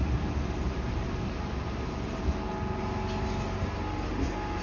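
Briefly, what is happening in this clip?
MTR M-Train heard from inside the carriage.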